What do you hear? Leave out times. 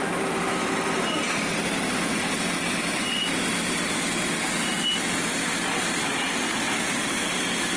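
Marion Model 21 electric shovel digging: its electric motors and gearing run with a steady whine and mechanical clatter.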